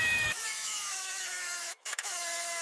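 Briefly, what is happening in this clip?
Cordless drill driving a 32 mm spade bit into a wooden block.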